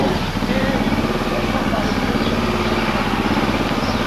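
Motorcycle engine running steadily with an even, fast pulse, no revving.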